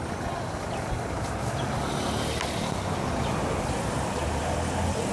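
Street traffic: vehicle engines running with a low steady hum, with a sharp click about two and a half seconds in and a smaller one just after.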